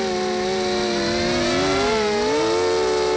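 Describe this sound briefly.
Lumenier 250 racing quadcopter's brushless motors and propellers running close up, a loud buzzing whine whose pitch rises and falls constantly with the throttle.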